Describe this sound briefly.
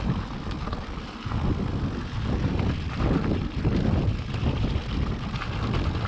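Wind rushing over a chest-mounted action camera's microphone as an electric mountain bike rolls along a gravel and stone track, with a constant crunching and rattling of tyres and bike over the stones.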